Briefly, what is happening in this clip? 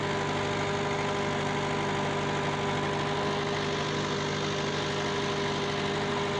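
Tractor engine running steadily while pulling a trolley loaded with soil.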